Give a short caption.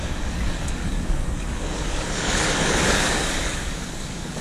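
Small waves washing onto a sandy beach, with a hiss that swells and fades as each wave runs up. Wind buffets the microphone.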